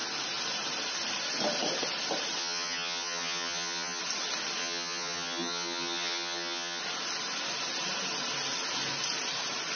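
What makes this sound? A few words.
cooking pot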